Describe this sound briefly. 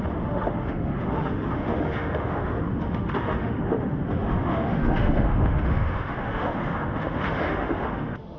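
Seawater splashing and sloshing against a surfboard and the paddling arms, heard close up as a surfer paddles through choppy water.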